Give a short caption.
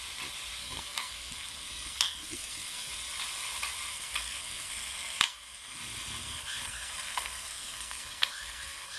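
Small plastic gearmotors of a two-wheeled robot whirring steadily as it drives over a tile floor, with scattered sharp clicks.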